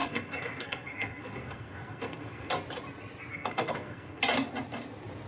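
Adjustable wrench turning a steel nut on a threaded rod: irregular clicks and small metal knocks as the jaws are set and the nut is tightened, the sharpest knock a little before four and a half seconds in.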